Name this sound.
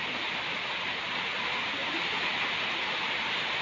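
ambient noise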